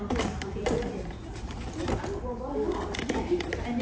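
Background chatter of several people talking, not close to the microphone, with a few sharp clicks, several of them close together near the end.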